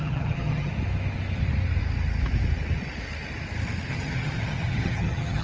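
Tractor engine running with a low, steady drone while it drives a reaper cutting wheat.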